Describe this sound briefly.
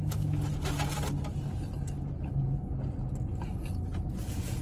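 Low steady hum of a car idling, heard from inside the cabin.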